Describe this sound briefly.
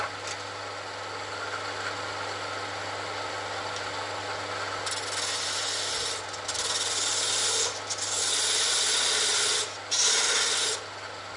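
Homemade wood lathe, driven by a single-phase 0.27 kW motor, starts and runs with a steady hum. A hand-held chisel cuts the spinning wooden blank in long scraping passes broken by short pauses.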